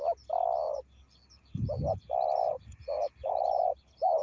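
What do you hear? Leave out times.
Spotted doves cooing: runs of short, evenly spaced coos, broken by brief pauses, with faint high chirping of small birds behind.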